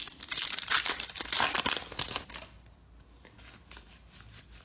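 A trading card pack's wrapper being torn open and crinkled, a dense crackle for the first two and a half seconds, loudest a little under two seconds in. After that, only faint light ticks as the cards are handled.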